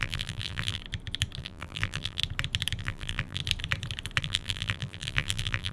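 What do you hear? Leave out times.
Fast, continuous typing on a hineybush TKL One mechanical keyboard with a half FR4 plate, Marshmallow switches lubed with Krytox 205g0, and GMK keycaps: a dense, steady stream of key clacks.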